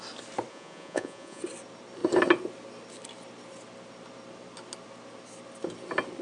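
Alnico 5 magnet rods clicking and clinking against a steel jig as they are set one by one into a Telecaster pickup bobbin. There are a few sharp clicks, the loudest cluster about two seconds in and another near the end.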